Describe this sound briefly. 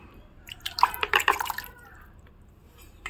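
Water splashing and sloshing in a plastic bucket as a plastic mug is dipped and swirled through it, stirring in liquid fertilizer.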